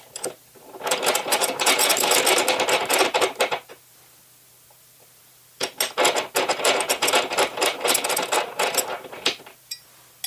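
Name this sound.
cordless drill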